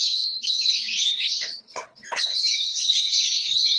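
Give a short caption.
A flock of lovebirds chattering with high-pitched calls almost without pause.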